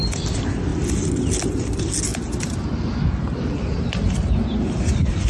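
Hand scissors snipping twigs on a rose bush: a few separate sharp clicks over a low rustle of leaves and branches, with a louder burst of rustling near the end. A bird chirps faintly right at the end.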